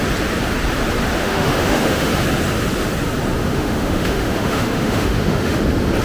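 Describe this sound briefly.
Small sea waves breaking and washing up a sandy beach: a steady rush of surf.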